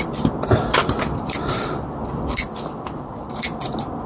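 A pair of scissors snipping thin, spindly roots off a dahlia tuber clump: about a dozen sharp snips at irregular intervals, some in quick pairs.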